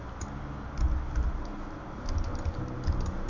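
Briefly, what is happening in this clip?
Computer keyboard and mouse clicks, scattered and irregular, with a few dull low thumps.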